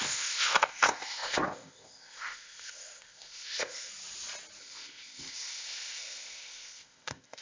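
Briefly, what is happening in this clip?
Pages of a large book being turned and smoothed flat by hand: a series of soft paper swishes and rustles.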